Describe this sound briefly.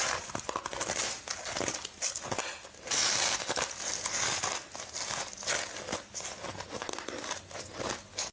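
Close-miked biting and chewing of soft, powdery frost ice: crisp crunching and crackling, with no talking.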